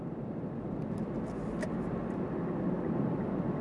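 Steady road and engine noise of a moving car, heard from inside the cabin, with a few faint ticks between one and two seconds in.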